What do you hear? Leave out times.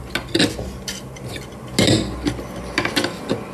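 Plastic Lego pieces clicking and clacking as they are handled and pressed together.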